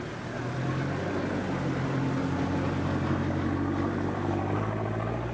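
Engine running with a steady low hum, growing louder about half a second in and rising slightly in pitch.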